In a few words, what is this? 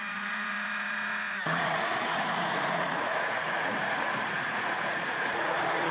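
immersion blender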